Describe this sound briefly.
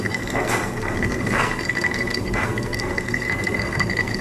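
Gulps of a Bloody Mary drunk from a glass.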